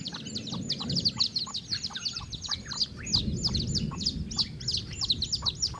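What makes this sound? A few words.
chicken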